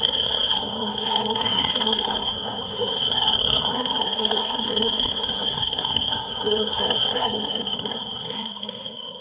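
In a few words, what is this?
croaking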